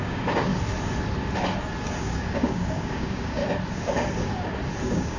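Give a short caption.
Meitetsu electric train running, heard from inside just behind the driver's cab: a steady rumble with wheels clicking over rail joints now and then.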